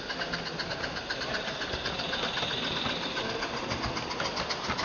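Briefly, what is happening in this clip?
A small live steam model locomotive running.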